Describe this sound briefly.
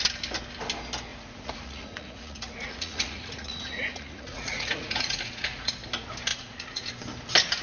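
Scattered metallic clinks and clicks of hand tools and fittings being worked on a jet engine.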